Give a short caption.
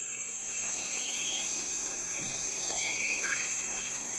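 Rainforest ambience: a steady, high-pitched drone of insects.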